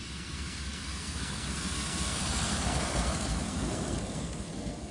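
Weatherly 620B ag plane's nine-cylinder Pratt & Whitney R-985 radial engine and propeller running at power, a low rumble under a rushing noise. It grows louder to about three seconds in, then fades, as in a pass by the microphone.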